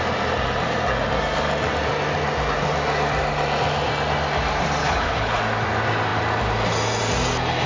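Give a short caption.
Simulated heavy-truck diesel engine sound from the sound units of 1/14-scale radio-controlled tractor-trailers, running steadily.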